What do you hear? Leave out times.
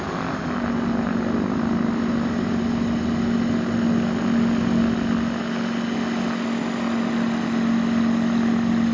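Light single-engine propeller plane's piston engine running steadily while taxiing, a loud even drone.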